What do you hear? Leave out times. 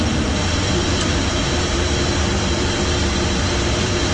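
Steady cockpit noise of an Embraer Phenom 300E business jet on instrument approach with flaps extending: an even rush of airflow over a low engine hum.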